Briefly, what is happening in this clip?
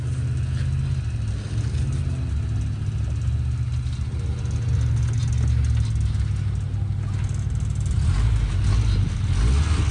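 Rock-crawler buggy engine running under load as it climbs over boulders.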